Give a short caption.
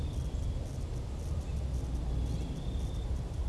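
Insects, cricket-like, chirping.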